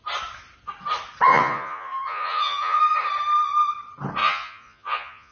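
A small dog whining and yelping: a few short, high yelps, then a louder, long, steady whine that lasts about two seconds, then more short yelps.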